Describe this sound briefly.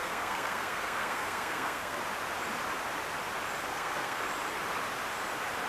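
Steady rushing of a flowing river, an even wash of water noise that does not change.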